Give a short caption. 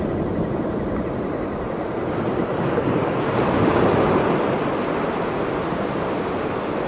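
Water washing and lapping among floating ice on a glacier lagoon, swelling and easing, with some wind.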